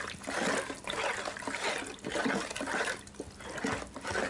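Wooden spoon stirring flour into coloured water in a plastic mixing bowl, the liquid swishing in irregular strokes as the flour is mixed in for homemade playdough.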